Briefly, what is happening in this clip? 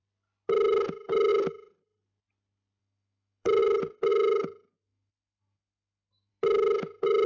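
Telephone ringback tone of an outgoing call.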